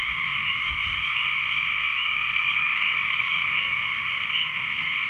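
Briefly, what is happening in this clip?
Dense chorus of many frogs calling at once after heavy rain, a steady wall of overlapping calls.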